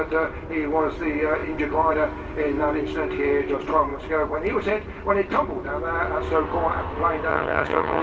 Silverstone Circuit, Towcester, UK - british motorcycle grand prix 2019 ... moto grand prix ... q1 ...
british motor cycle grand prix 2019 ... moto grand prix qualifying one ... and commentary ... copse corner ... lavalier mics clipped to sandwich box ...